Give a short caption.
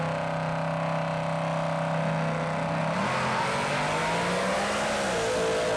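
Drag cars' engines holding a steady note at the starting line.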